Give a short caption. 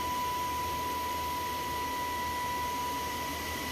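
Cabin noise of a military helicopter in flight.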